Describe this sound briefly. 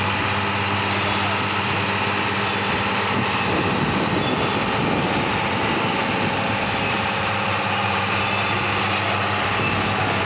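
Diesel engine of a rail-mounted track maintenance machine idling steadily with a constant low hum.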